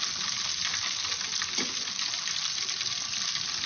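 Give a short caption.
Coated chicken pieces deep-frying in hot oil, fried golden brown: a steady sizzle, with a few light clicks as they are moved in the pan.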